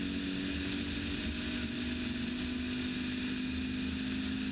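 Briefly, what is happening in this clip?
Onboard sound of a Lotus 7 replica's engine pulling hard at high revs at full speed.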